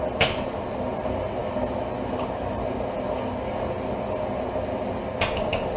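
Spatula clicking against a butter tub and frying pan as butter is scooped into the pan: one sharp click about half a second in, then a quick run of about eight clicks near the end, over a steady hum.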